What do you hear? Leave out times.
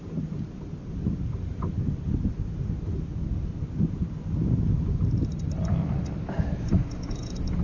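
Sounds of a kayak on the water.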